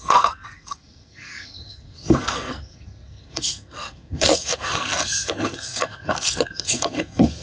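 A hand trigger spray bottle squirting degreaser onto a polished steel knife blade: a rapid series of about ten short hissing squirts in the second half, after a single sharp click near the start.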